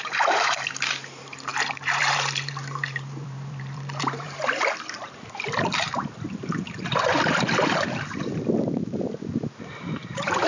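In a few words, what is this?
pool water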